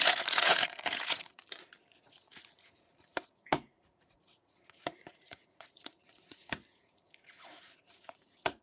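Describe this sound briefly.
A foil trading-card pack being torn open by hand.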